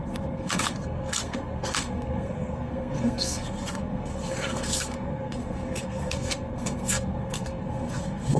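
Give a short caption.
A deck of cards being shuffled and handled by hand: irregular crisp snaps and flicks of card against card, with a couple of louder knocks, over a steady faint hum.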